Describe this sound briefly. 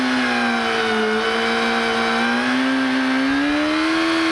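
Yamaha YZF-R6's inline-four engine held at high revs during a burnout, the rear tyre spinning on the tarmac.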